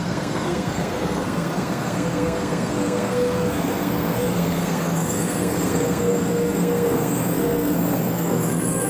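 500 Series Shinkansen bullet train rolling slowly alongside a station platform: a steady running noise with a low hum and a higher steady tone.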